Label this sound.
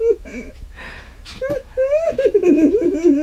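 laughter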